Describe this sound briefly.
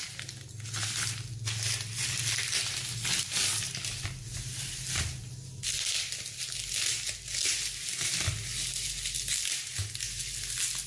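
Packaging being unwrapped and handled by hand: continuous crinkling and rustling with many short sharp crackles, over a steady low hum.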